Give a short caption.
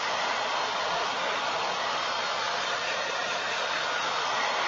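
Handheld hair dryer blowing steadily over a wet watercolour painting to dry the paint, its tone wavering slightly as it is moved about.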